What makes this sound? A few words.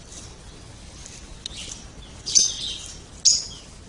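bird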